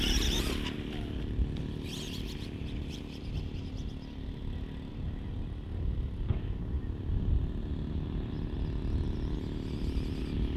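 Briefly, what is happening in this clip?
Electric motor and drivetrain of a Losi Promoto MX 1/4-scale RC motorbike whining as it is driven over grass.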